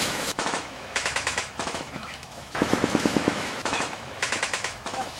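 Several short bursts of rapid automatic gunfire, the loudest about three seconds in.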